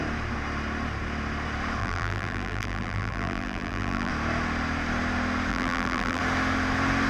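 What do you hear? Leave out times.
Yamaha Ténéré 700's parallel-twin engine running under way at moderate speed.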